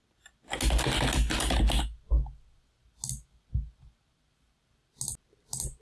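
Fast typing on a computer keyboard for about a second and a half, then a few single clicks spaced out over the next few seconds.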